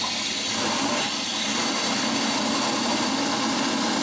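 Water rushing through a just-opened quarter-turn ball valve and supply line into a new water heater tank as it fills: a steady hiss.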